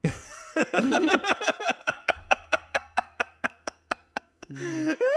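Men laughing: a long run of quick, rhythmic ha-ha pulses that slowly fade, then a louder laugh with rising and falling pitch near the end.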